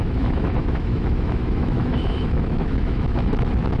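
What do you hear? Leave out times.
Honda CBR250R's single-cylinder engine running under way, its pitch rising a few times as the rider accelerates, over a steady rush of wind on the microphone.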